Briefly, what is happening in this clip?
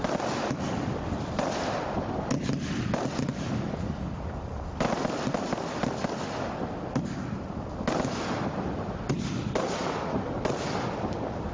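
Absolute Fireworks 'Festival' 81-shot firework cake firing.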